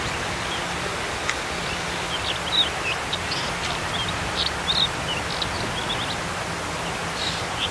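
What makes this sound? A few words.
bird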